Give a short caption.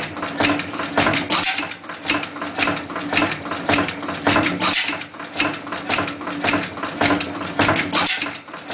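Invincible hot bulb stationary oil engine, thought to be built by H. Widdop, running steadily.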